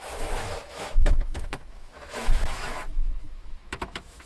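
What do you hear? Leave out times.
Camping gear being moved and handled: scattered knocks and clicks.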